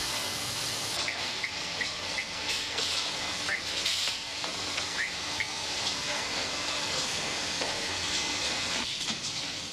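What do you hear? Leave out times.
Automated coil-winding machinery running with a steady hiss.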